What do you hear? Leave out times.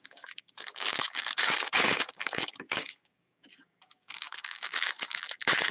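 Foil wrappers of trading-card packs being torn open and crumpled by hand.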